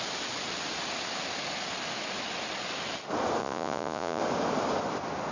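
Waterfall cascades of water pouring over sandstone rock ledges, a steady rush of falling water. A little past halfway it switches abruptly to a louder, deeper rush, as a second stretch of the cascades is heard.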